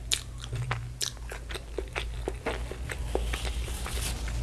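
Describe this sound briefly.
Close-miked chewing and crunching of crispy fried food: many short sharp crunches and bites in an uneven run.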